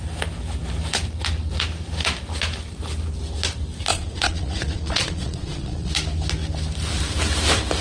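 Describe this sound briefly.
German Shepherd popping bubble wrap with her mouth: sharp pops and clicks scattered throughout, with plastic crinkling and tearing as she pulls the sheets about, over a steady low hum.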